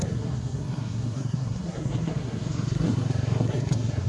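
A steady low hum with a few short, high, gliding calls over it.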